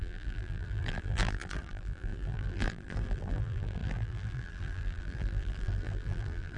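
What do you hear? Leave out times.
Mountain bike rolling over a dirt singletrack, heard from a camera mounted on the rider or bike: a steady low rumble of wind and trail vibration, with sharp rattles and knocks as the bike goes over roots and bumps.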